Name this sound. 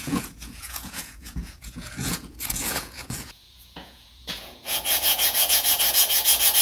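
hand sanding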